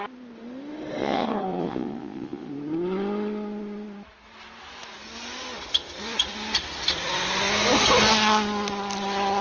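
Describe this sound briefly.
Citroën C3 WRC rally car's 1.6-litre turbocharged four-cylinder engine at full throttle, its note rising and falling sharply through fast gear changes as it speeds by and fades away.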